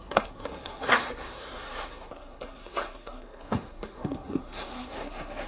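Cardboard packaging being handled: boxes slid and set down, with soft rubbing and a scatter of light taps and knocks.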